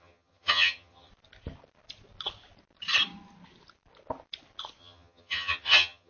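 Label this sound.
spoon and bowl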